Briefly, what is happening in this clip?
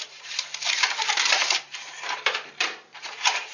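Irregular clinking, clicking and rubbing of small metal engine parts and hand tools handled on a wooden bench, along with cardboard parts boxes being opened and moved, as piston rings are readied for fitting.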